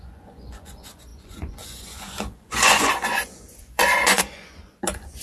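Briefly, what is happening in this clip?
Tin snips cutting a thin sheet of metal, with the sheet clattering on the table: separate bursts of cutting and rattling.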